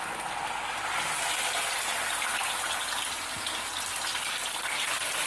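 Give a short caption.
Raw chicken pieces dropping into hot oil in a karahi and sizzling steadily as they start to fry.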